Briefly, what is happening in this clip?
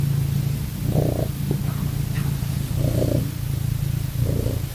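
Domestic cat purring steadily and softly.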